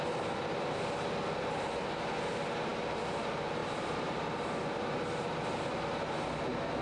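Inside the passenger saloon of a British Rail Class 150 diesel multiple unit running along the line: the steady drone of its underfloor diesel engine mixed with wheel-on-rail rumble, holding an even level throughout.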